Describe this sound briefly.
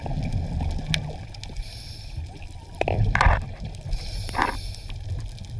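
Underwater sound of water around a diver's camera.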